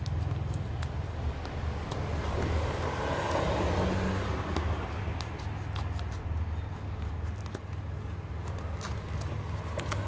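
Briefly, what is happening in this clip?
Clear plastic blister packaging crackling and clicking as it is handled and cut open with scissors, in many small sharp snips and crinkles, over a steady low rumble.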